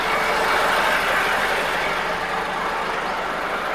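UD Quon heavy truck's diesel engine idling steadily.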